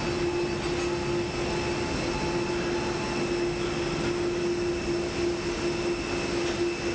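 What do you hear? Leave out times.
Airbus A330 jet engines at taxi idle.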